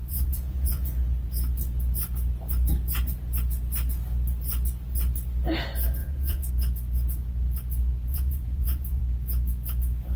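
Grooming shears snipping a long-haired Chihuahua's fur around the face: quick, light snips, many in a row with short pauses, over a steady low hum.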